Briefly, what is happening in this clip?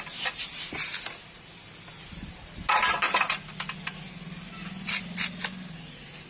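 Raw green mango being sliced on a boti, a fixed curved kitchen blade, with the slices dropped into a metal bowl.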